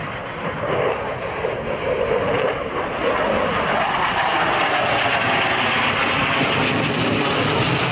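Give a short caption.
F/A-18 Hornet fighter jets making passes.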